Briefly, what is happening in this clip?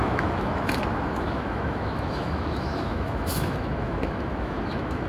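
Steady outdoor background noise, an even rush with no clear source.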